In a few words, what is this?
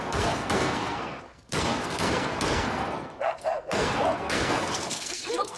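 bangs and shouting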